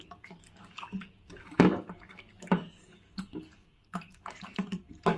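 Irregular wet squishes and clicks as hands rub slimy stinging catfish with salt on a plate, working off the fish's slime. The loudest squish comes about one and a half seconds in.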